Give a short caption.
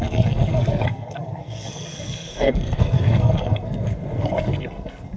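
A scuba diver breathing through an open-circuit regulator underwater, heard through the camera housing. Each breath is a short hiss of the inhale.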